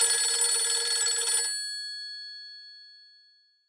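Old-style telephone bell ringing: a rattling ring of about a second and a half that stops abruptly, leaving the bells ringing on and fading away.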